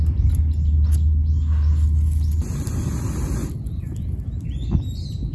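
Outdoor ambience with birds chirping, a low rumble that stops about two and a half seconds in, and a few light clicks as wood sticks are fed into a small wood-burning stove with metal tongs.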